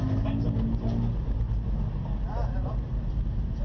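VW Corrado VR6 race car's six-cylinder engine idling steadily, heard from inside the cabin, with a voice talking briefly about two and a half seconds in.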